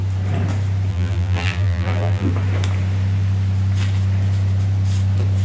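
A steady low hum, with faint scattered rustles and a small click about two and a half seconds in, as a strip of one-inch Tensoplast elastic adhesive tape is handled and laid along the side of a foot.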